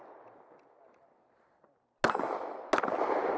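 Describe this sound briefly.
Semi-automatic pistol shots fired at steel targets.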